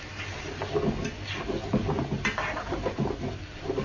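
A spoon stirring boiled potato cubes into a thick spiced tomato sauce in a non-stick frying pan, with irregular scrapes and knocks against the pan over a faint sizzle. The strokes start about half a second in and stop at the very end.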